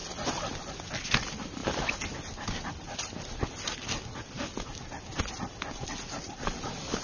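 Footsteps crunching on a dirt trail, irregular, as a Belgian Malinois walks on its leash panting from the climb. A steady high-pitched whine runs underneath.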